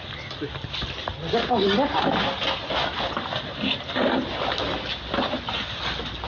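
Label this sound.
speech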